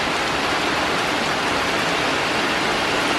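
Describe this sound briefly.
Heavy rain and wind outside an open door at night: a steady, loud hiss.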